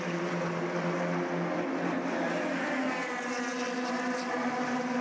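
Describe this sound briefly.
Touring car racing engines at high revs as cars pass flat out, several engine notes overlapping in a loud, steady drone.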